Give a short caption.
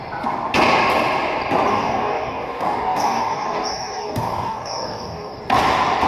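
Racquetball rally in an enclosed court.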